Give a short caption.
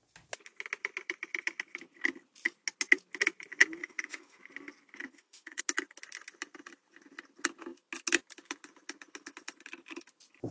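Screwdriver backing small screws out of an Anko soundbar's plastic casing.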